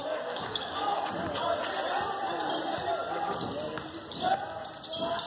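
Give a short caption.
Basketball dribbling on a hardwood gym floor during live play, the bounces set against steady spectator and bench voices.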